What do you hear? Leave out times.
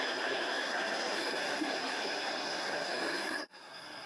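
Street noise of modern low-floor streetcars running along city tracks, heard in several separate takes cut together. In the first take a loud high tone rises quickly, holds.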